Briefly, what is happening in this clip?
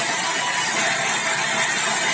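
Sawmill band saw ripping keruing hardwood into long boards: the blade runs steadily through the timber with the mill's drive running underneath, a loud, dense, unbroken noise.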